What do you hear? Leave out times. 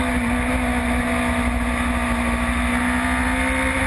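BMW S1000RR's inline-four racing engine running hard at high revs, with steady wind rush.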